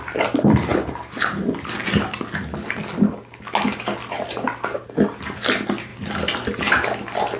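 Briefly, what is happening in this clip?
Pit bull chewing raw meat close to the microphone: wet smacking and licking of lips and tongue, with many irregular short clicks.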